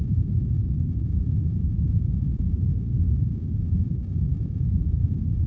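A steady low rumble, with no distinct strokes or pitched tones.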